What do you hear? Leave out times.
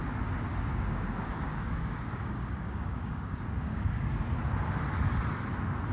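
Road traffic going by.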